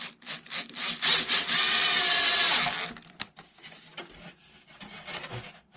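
Cordless driver spinning a drill bit into the wooden side of an old drawer, boring a hole for a reinforcing screw: a steady whining run starting about a second in and stopping about two seconds later. Light knocks and taps of wood being handled before and after.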